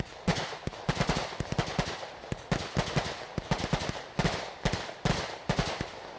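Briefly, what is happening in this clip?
Lesli Dezemberfest 512-shot, 20 mm firework compound firing in quick succession.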